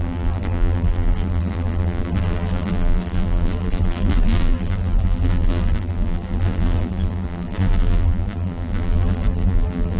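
Steady low drone of a Scania S500 truck's engine and tyres, heard inside the cab while driving at road speed, with a few short swells of hiss partway through.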